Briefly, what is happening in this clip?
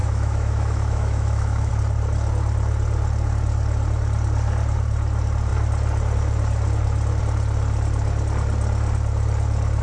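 Light aircraft's piston engine and propeller running steadily, a loud low drone heard inside the cockpit.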